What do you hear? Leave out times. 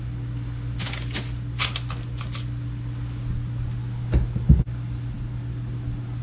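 Hands shaping soft ciabatta dough on a floured counter and setting it on a parchment-lined baking pan: a few dull thumps.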